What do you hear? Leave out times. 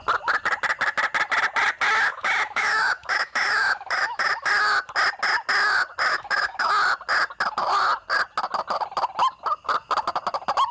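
White-breasted waterhens calling.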